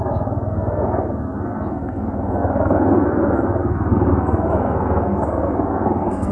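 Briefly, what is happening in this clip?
Helicopter running.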